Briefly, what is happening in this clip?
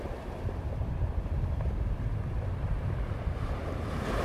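Ocean waves breaking and washing in.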